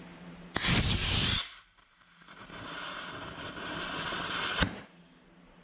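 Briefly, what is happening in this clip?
Small rocket motor strapped to a toy robot firing.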